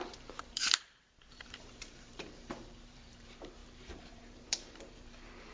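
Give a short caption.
Scattered small clicks, taps and rustles of plates and plastic cups being handled at a table.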